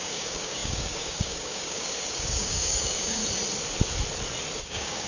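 Steady background hiss with a faint hum, broken by a few soft low knocks, one about one and a half seconds in and one near four seconds.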